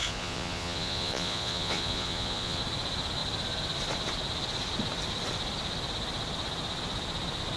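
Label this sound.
insect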